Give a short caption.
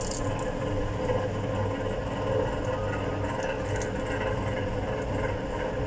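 A steady low hum, with a few faint short crackles as crisp fried spring rolls (lumpia) are torn apart by hand.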